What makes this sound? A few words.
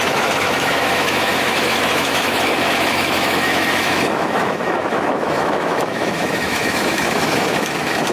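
buggy engine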